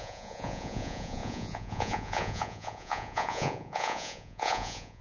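Plastering trowel scraping wet gypsum plaster across a ceiling in short, quick strokes, about two to three a second from around one and a half seconds in, as the last small holes are filled and smoothed over.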